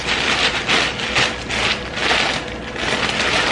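Clear plastic wrapping bag crinkling and rustling in irregular bursts as it is pulled off a tote bag.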